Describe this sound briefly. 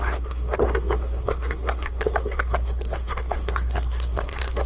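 Close-miked eating of beef bone marrow.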